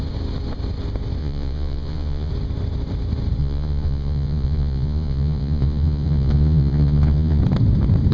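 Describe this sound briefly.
Helicopter in flight with its doors off: the steady drone of rotor and engine, with wind rushing through the open cabin onto the microphone.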